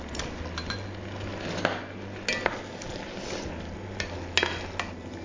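Wooden spatula stirring beaten egg into vegetables and tofu in a stainless-steel pot, over a steady sizzle of the cooking food, with a few sharp clicks as the spatula knocks the pot.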